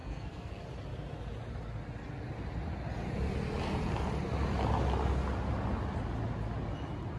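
A road vehicle passing on a city street: low rumble and tyre noise swell to a peak about halfway through, then fade away.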